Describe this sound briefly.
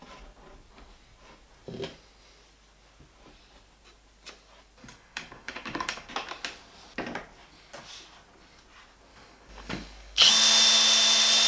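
Cordless drill spinning up with a steady motor whine.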